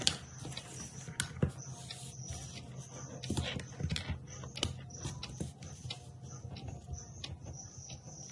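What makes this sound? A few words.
paper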